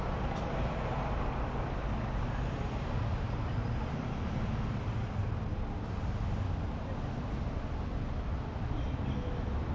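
Road traffic: a steady low engine rumble from slow-moving cars and a motor scooter passing close by.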